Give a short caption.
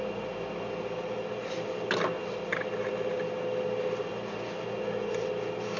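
Low steady background hum, like a fan or electrical hum.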